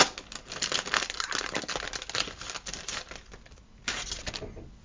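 Crinkling and tearing of a 1990/91 Pro Set card-pack wrapper being pulled open by hand and the cards slid out. It is a dense run of crackles that thins out after about three seconds.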